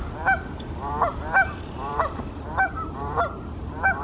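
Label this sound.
goose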